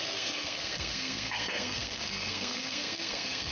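Salmon fillets sizzling steadily in a hot frying pan. A spoon stirs potatoes in a steel pot alongside and knocks twice against it about one and a half seconds in.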